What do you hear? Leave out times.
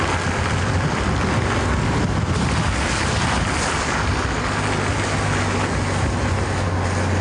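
Loud steady rushing outdoor noise with wind on the microphone over flooded fields.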